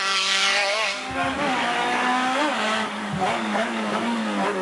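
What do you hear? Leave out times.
Small racing hatchbacks' engines revving hard through a cone slalom, the note climbing and dropping again and again as the drivers lift, brake and accelerate.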